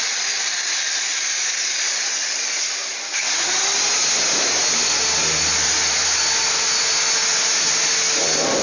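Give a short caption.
Hammer drill chiselling a groove into a gypsum-slab wall.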